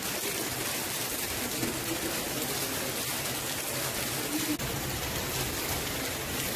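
Heavy rain pouring down, a loud steady hiss with no let-up.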